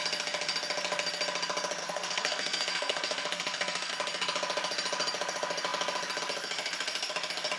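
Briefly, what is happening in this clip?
Two electric demolition hammers, a 15 kg Hilti TE 1500 and a 30 kg DeWalt breaker, running together with their chisel points hammering into concrete blocks.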